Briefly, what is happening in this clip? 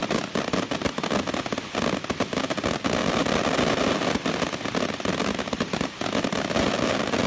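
Daytime fireworks display firing continuously.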